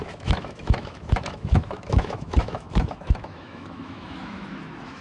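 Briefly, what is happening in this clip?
Two e-bikes rattling and clunking on a hitch-mounted bike rack as they are shaken by hand to mimic road bumps.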